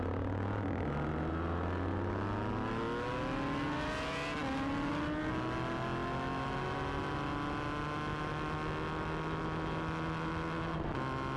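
Motorcycle engine heard from the rider's seat, accelerating with a steadily rising pitch, shifting up about four and a half seconds in and again near the end, over a steady rush of wind noise.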